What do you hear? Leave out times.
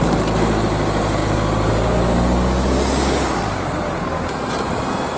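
GAZ Sobol 4x4 van engine working hard in deep forest ruts, its revs rising and falling as the vans try to pull a stuck van free.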